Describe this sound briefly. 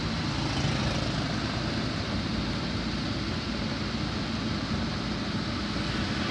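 Steady engine drone and tyre noise from inside a moving car on a wet road.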